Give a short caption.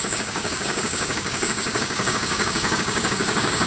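Sound-edited steam locomotive sound laid over a model GWR pannier tank hauling goods wagons: the engine working steadily as it approaches, growing louder throughout.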